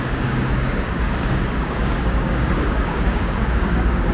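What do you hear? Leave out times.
Road traffic on the adjacent street: a steady low rumble of cars.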